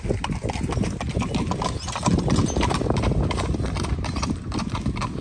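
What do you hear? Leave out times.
Hooves of a pair of carriage horses clip-clopping at a walk on a gravel road, a steady run of hoofbeats.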